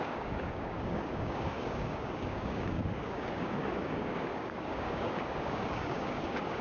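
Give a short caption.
Small Lake Michigan waves washing over a stony shore, a steady hiss.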